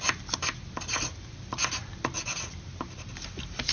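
A soft No. 2 pencil scratching on paper in many short, quick strokes as lines are ruled along a plastic ruler edge.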